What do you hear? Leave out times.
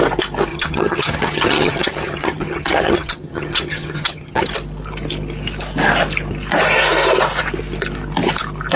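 Close-miked noodle eating.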